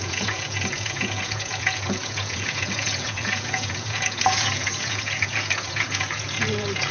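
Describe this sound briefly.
Butter melting and foaming in hot olive oil in a frying pan: a steady sizzle with scattered small pops.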